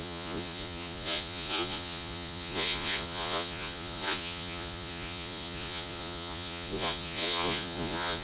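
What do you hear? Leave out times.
Chopsticks clicking and tapping against ceramic bowls and a plate during a meal.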